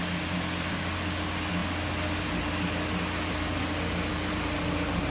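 Motorboat engine running steadily at towing speed, a constant low drone under the rush of churning wake water.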